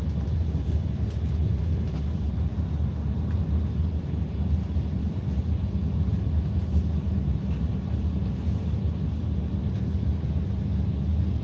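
Steady low rumble of jet engines at taxi power, heard inside the cabin of an Embraer E-Jet taxiing after landing.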